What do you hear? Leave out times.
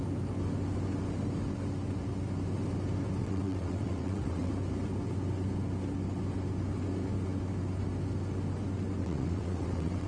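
Steady engine and propeller drone of a small propeller plane, heard from inside the cabin: a loud, constant low hum over airy noise, its pitch unchanging.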